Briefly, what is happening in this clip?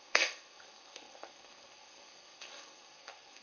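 Hands clapping and tapping against each other while signing.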